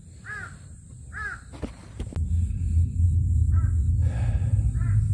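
A crow cawing: three calls about a second apart, then two fainter ones later. A steady low rumble comes in about halfway and is the loudest sound from then on.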